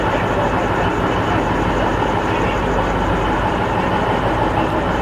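NSW TrainLink XPT diesel power car running steadily as the train pulls away along the platform, a constant engine and rail noise.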